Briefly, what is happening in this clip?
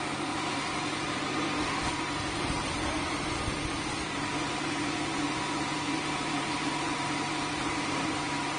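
Band sawmill running steadily.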